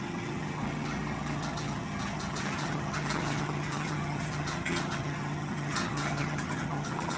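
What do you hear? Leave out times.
John Deere riding lawn tractor engine running steadily while towing a cart.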